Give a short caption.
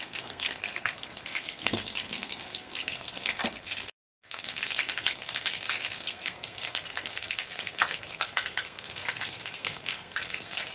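Rain falling steadily at night, a dense hiss of drops pattering and splashing on hard surfaces.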